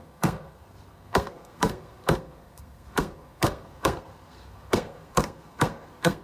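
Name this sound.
table drumming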